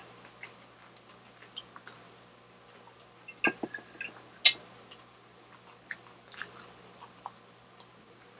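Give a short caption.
Close-miked chewing and wet mouth sounds of a person eating trout, rice and broccoli: scattered sharp clicks and smacks, with clinks and scrapes of a metal fork on the plate.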